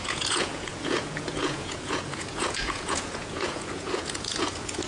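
A person chewing food close to the microphone, with small irregular crunches and mouth clicks about two or three times a second.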